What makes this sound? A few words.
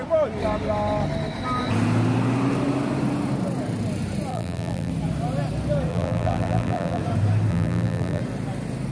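vehicle engine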